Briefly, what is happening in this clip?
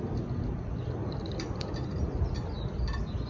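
Amazon parrots eating from a bowl: irregular sharp clicks and taps of their beaks working the food and knocking the bowl, a few louder than the rest.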